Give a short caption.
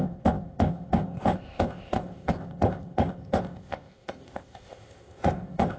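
Rapid sharp taps on a flathead screwdriver set against the fuel-pump locking ring.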